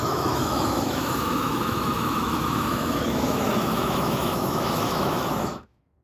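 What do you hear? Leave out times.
Propane roofing torch burning with a loud, steady rush as it heats the seam of a torch-on bitumen cap sheet.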